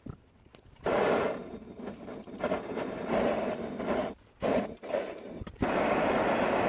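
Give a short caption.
Blow lamp flame burning while copper pipe joints are soldered.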